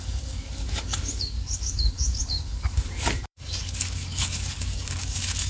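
A small bird chirping a quick run of short, falling high notes, over a low rumble of outdoor noise with scattered rustles and clicks. The sound cuts out for an instant about halfway through.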